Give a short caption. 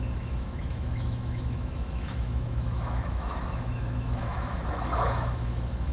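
Steady low hum of auditorium room tone.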